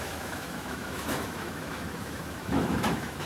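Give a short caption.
Steady running noise of a moving vehicle.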